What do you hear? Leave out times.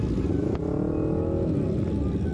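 Several motorcycle engines running at idle together, a dense steady rumble.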